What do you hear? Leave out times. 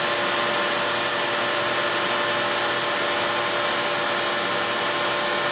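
CNC router spindle running steadily while a knurled ceramic-cutting bit grinds through a carbon fiber sheet: a steady hum and hiss.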